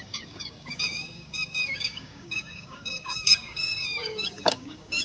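Repeated short, high-pitched honking calls from a bird, coming in quick runs, with a single sharp click near the end.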